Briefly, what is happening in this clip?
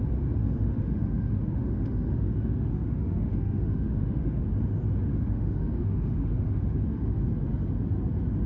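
Steady engine and airflow noise of a Boeing 737-800 with CFM56-7B engines, heard from inside the passenger cabin: an even, deep rush with a faint steady hum and no change in level.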